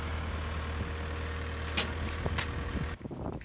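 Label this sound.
excavator engine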